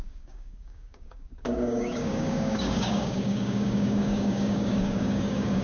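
Woodshop machinery switched on about one and a half seconds in: the thickness planer's motor and its dust extraction start suddenly, with a brief rise as they spin up, then run steadily with a strong hum and rushing air.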